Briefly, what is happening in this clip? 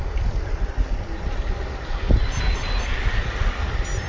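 Wind buffeting the microphone, a steady low rumble.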